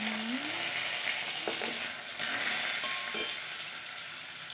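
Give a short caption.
Boiled potatoes sizzling in hot oil in a metal kadai, a steady loud frying hiss. A flat metal spatula knocks and scrapes against the pan a few times as the potatoes are turned.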